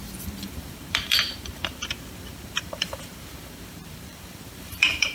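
Brake pad's metal backing plate clicking against a Honda Africa Twin front brake caliper as the new pad is fitted into it by hand. A few short sharp clicks: a pair about one and a half seconds in, fainter ticks after, and another pair near the end.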